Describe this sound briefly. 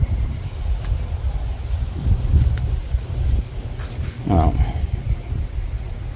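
Leafy herb sprigs being picked off by hand: small irregular snaps and leaf rustles over a steady low hum.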